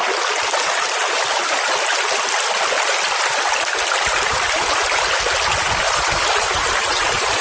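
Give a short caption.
Steady rush of flowing water, an even hiss with no breaks.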